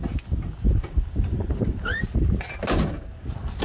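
Handling knocks and a sharp latch click as the old Volvo 244's rear door handle is pulled, with a short squeak about two seconds in. The door does not open: its latch is broken.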